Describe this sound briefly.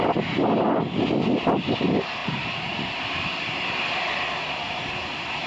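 Airbus A320's twin jet engines running at taxi power, a steady whine and hiss as the airliner taxis closer.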